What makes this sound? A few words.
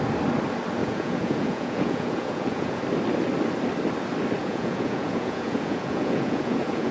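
station ambience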